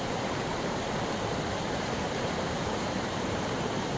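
Fast-flowing river rushing over rocks and rapids, a steady even rush of water.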